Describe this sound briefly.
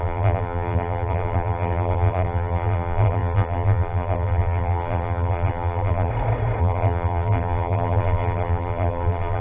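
Steady rumble and rush of wind and tyre noise from a bicycle rolling along wet pavement, picked up by a handlebar-mounted action camera, with a few short knocks from bumps in the path.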